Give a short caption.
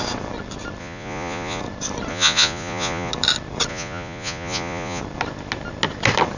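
Small knife blade cutting and scraping thin crate wood by hand, giving a scatter of short clicks and scrapes at irregular intervals.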